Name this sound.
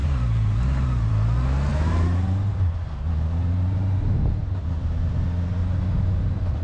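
motorcycle engine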